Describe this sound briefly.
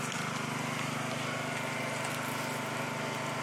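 Small portable generator engine running steadily.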